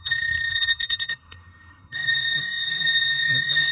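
Handheld metal-detecting pinpointer giving a steady high-pitched buzz that breaks into quick pulses for about half a second, stops briefly, then holds a continuous tone from about two seconds in: the probe is on a metal target in the dug hole.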